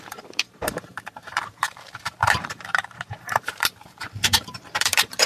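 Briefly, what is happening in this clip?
Scattered clicks, clinks and rattles of small metal parts and tools being handled while the wiring and terminal cover are worked off a refrigerator compressor.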